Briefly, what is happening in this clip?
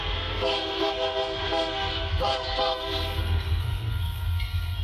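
Air horn of an approaching Union Pacific diesel freight locomotive.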